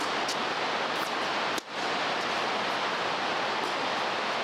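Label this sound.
noise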